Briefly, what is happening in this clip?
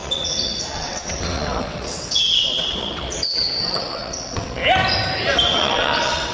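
A basketball game in a large, echoing sports hall: players calling out, the ball bouncing on the wooden court floor, and short high squeaks of sneakers.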